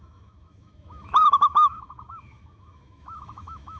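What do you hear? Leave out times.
Zebra dove (perkutut) singing: about a dozen phrases of quick, rippling coos at a steady pitch, separated by short pauses.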